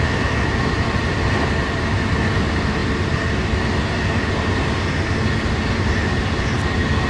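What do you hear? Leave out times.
Running noise of a moving train heard from on board: a steady rumble of wheels on the rails with a steady hum.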